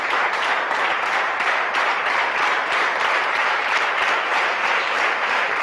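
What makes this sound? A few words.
audience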